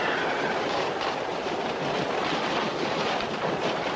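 Subway train running, heard from inside the car: a steady rumble and rattle, with wheels clacking over the rail joints.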